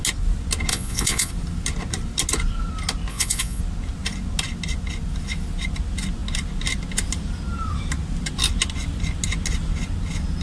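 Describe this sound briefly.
Small metal hand tools clinking and clicking against the steel handbrake lever mechanism and cable-end fitting as they are worked loose.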